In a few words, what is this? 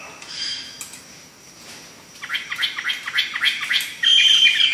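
hwamei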